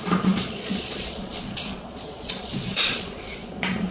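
Origami paper rustling and crinkling as it is folded and creased by hand, in a run of short scratchy strokes, the loudest about three seconds in.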